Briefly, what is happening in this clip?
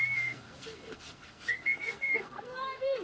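A person whistling: two short, high, nearly steady whistled phrases.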